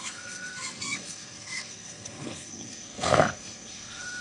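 African buffalo herd, with one buffalo giving a single short grunt about three seconds in. Small birds whistle and chirp several times, over a steady high insect buzz.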